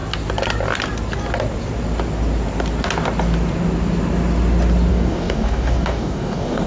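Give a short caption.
Irregular, sharp clicks and knocks from handling a Classic Army P90 airsoft electric gun (AEG) as a hand works its plastic top-mounted magazine, over a low steady rumble.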